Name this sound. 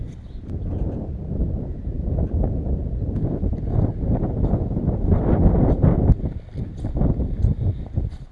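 wind noise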